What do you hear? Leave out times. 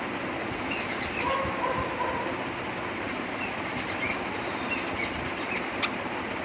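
Small birds chirping now and then over a steady background hiss.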